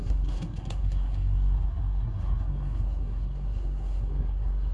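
Steady low rumble with a few faint crinkles of tissue paper as a kite's paper covering is handled and stretched.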